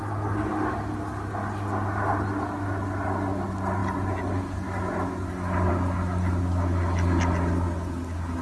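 Steady low engine drone, with a few soft duck calls over it.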